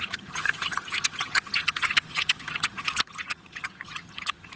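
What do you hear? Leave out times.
A Jack Russell terrier lapping water from a man's cupped hand: three spells of quick clicking licks with pauses between.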